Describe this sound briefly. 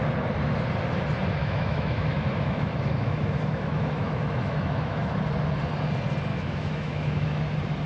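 Jet airliner engines running at taxi power.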